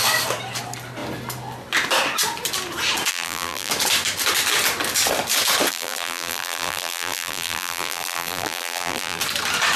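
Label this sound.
plastic balloon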